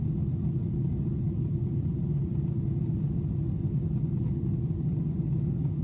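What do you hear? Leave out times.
Steady drone of a Boeing 747-8i's four GEnx-2B engines heard from inside the passenger cabin, a deep even hum that holds without rising or falling.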